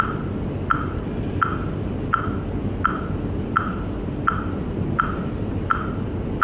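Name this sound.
clicks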